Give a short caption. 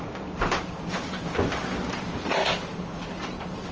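Scattered light knocks, clicks and rustles of a person moving about, sitting down on a couch and handling a laptop, over a low steady hum.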